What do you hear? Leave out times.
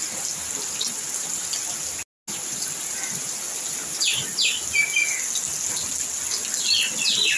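Looped ambient birdsong.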